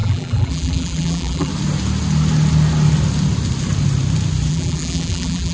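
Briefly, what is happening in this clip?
Cubes of firm tofu sizzling in oil on a large flat griddle pan, with metal spatulas clacking and scraping against the pan as they are turned.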